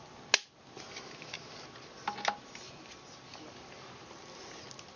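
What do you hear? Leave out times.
Torque screwdriver tightening a rifle's action screws into the stock.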